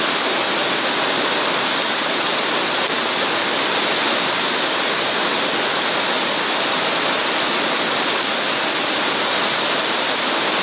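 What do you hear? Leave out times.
Steady rushing of a river in flood, its fast, muddy high water churning with standing waves.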